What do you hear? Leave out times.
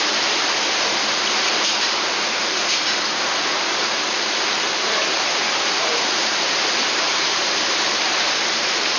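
Water pouring from an inlet pipe into a fish tank, splashing steadily onto the surface.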